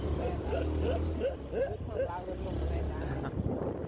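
Small motorbike engine running steadily as the bike rides along a bumpy dirt forest trail, with short vocal sounds over it in the first couple of seconds.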